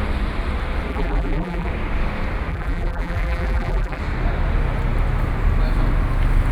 Songjiang Rd., Taipei City - on the Road
walking on the Road, Aircraft flying through, Traffic Sound
Binaural recordings, ( Proposal to turn up the volume )
Zoom H4n+ Soundman OKM II